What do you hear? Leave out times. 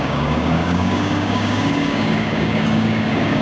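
Diesel engines of Terex and Volvo articulated dump trucks working across a gravel riverbed.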